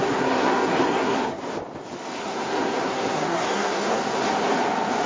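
Keihan 9000-series electric train (a VVVF-inverter unit) running past close along the platform: a dense rushing noise of wheels on rails and running gear, with faint steady tones above it. The noise dips briefly about one and a half seconds in.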